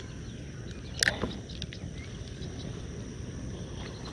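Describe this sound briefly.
Pond-edge outdoor ambience.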